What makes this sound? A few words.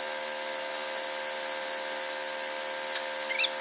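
forklift alarm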